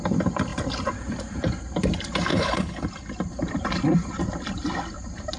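Water sloshing and slapping against the hull of a folding polypropylene kayak as a person stands in it and rocks it, with irregular knocks of feet and shifting weight on the plastic hull. The loudest knocks come in a cluster about two to three seconds in.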